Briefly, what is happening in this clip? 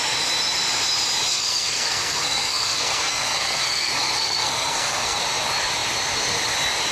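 Mitsubishi T-2 jet trainer's twin Adour turbofan engines running at low taxi power.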